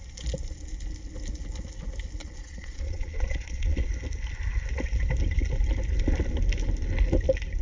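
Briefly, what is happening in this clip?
Underwater sound through a camera's waterproof housing: a muffled rumble of moving water with many scattered clicks and crackles and a faint steady high tone.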